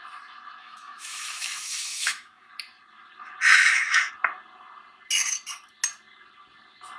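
Dishes being handled: a few short scrapes of a plate and a metal pizza pan, the loudest about three and a half seconds in, with light clicks and clinks between them.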